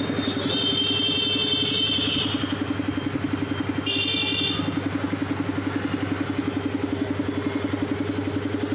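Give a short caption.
Belt-driven 3 HP double-piston air compressor, powered by a 2 HP single-phase Crompton electric motor, running steadily with a fast, even pulsing chug.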